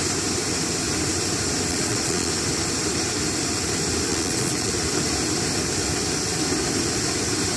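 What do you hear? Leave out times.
Steady rushing roar of a gas burner heating a pan of red lentils.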